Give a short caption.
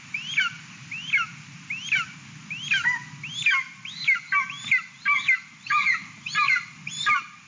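Golden eagle nestling calling over and over.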